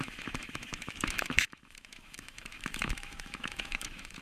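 Downhill mountain bike clattering over a rough dirt trail: a dense, irregular rattle of knocks from the bike's frame, chain and suspension over bumps, with tyre noise. The rattle briefly drops away about one and a half seconds in, then resumes.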